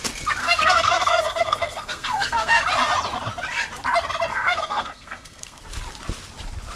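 Domestic turkey gobbling: a rapid warbling call in a few runs over about four seconds, stopping a little past halfway.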